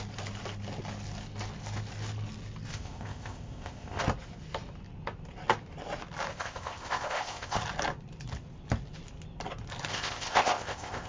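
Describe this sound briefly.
Baseball trading cards and foil packs being handled on a table: irregular taps, clicks and papery rustles.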